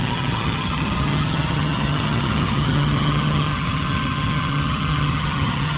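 2021 Ford Bronco's 2.3-litre turbocharged EcoBoost four-cylinder engine pulling under full load on a chassis dynamometer, its pitch climbing slowly as the revs build.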